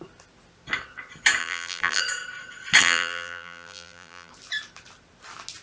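A few light knocks and a clatter on something hard, the loudest about two and a half seconds in, each followed by a brief ringing tone that dies away within a second; soft rustling around them.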